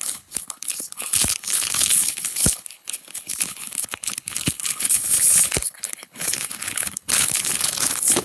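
Crinkly wrapping being crumpled and torn close to the microphone, a continuous crackle broken by a few sharp knocks as it is handled.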